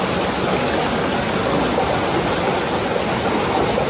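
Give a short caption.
Steady, unbroken rush of river water flowing.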